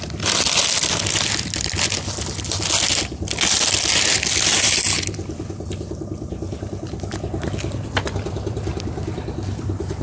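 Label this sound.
plastic bag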